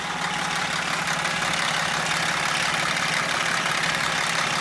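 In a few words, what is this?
diesel engine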